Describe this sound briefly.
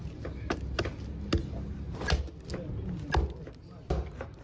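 Hatchet chopping a thin wooden branch against a wooden stump.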